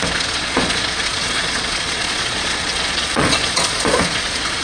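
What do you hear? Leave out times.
Beef fillets searing in an onion and ají sofrito in a stainless steel pot, sizzling steadily with scattered crackles as the meat seals before liquid is added.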